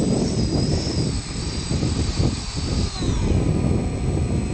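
Twin 50 mm electric ducted fans of an RC model airliner whining at a high pitch; the whine wavers and then falls away in pitch about three seconds in. Heavy wind buffets the microphone underneath.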